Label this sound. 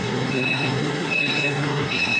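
backup alarm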